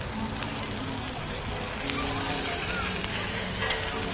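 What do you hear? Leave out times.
Pork chop searing in a hot skillet: a steady sizzle.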